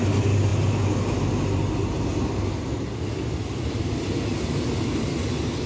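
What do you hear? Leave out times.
Diesel locomotive of a passenger train passing close by as it pulls into the platform.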